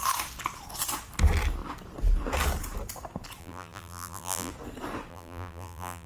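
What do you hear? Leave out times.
Close-up chewing and biting of bakso meatballs, with many small wet mouth clicks and a few louder bursts.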